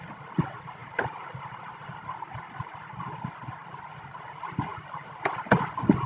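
Computer keyboard keys clicking now and then, a handful of separate taps over a steady background hiss; two sharper clicks come close together near the end.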